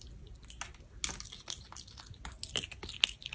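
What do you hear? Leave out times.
A capuchin monkey chewing and crunching peanuts.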